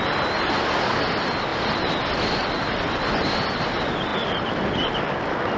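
Loud, steady wind rush over the underwing camera's microphone as an electric RC glider flies low and fast, with a faint high whine from its 1150kv brushless motor and 10x7 propeller that dips slightly a little past the middle.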